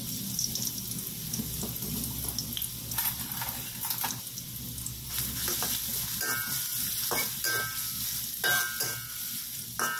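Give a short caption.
Hot oil sizzling in a wok as shredded ginger fries.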